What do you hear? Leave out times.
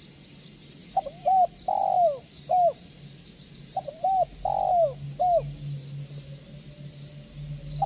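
Spotted dove cooing.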